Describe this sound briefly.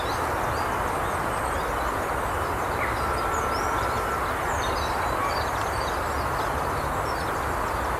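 A steady low rumble of distant traffic under many short, high chirps of small songbirds.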